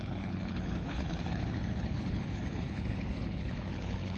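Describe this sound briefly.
Yamaha personal watercraft's engine running steadily at idle while the craft moves slowly, a low, even hum.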